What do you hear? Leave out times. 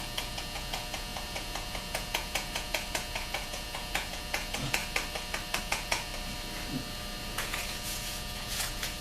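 Steady electrical hum, with faint scattered clicks and rustles of hands opening a small packet of filler powder and tipping it into a plastic tub.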